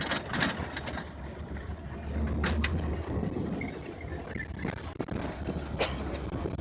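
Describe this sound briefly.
Pickup truck driving along a dirt road, heard from the open bed: a steady low engine and road rumble, with scattered knocks and rattles as it bumps along.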